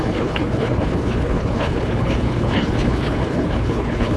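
A person chewing a bite of raw kohlrabi with the mouth closed: faint, irregular crisp crunches, a few per second.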